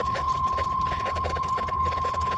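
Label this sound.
weather radio alarm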